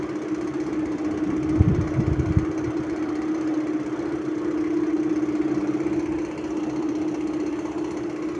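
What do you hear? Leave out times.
An engine or motor running steadily with a constant hum.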